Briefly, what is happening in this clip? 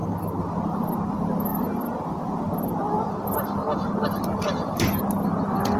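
Outdoor field ambience.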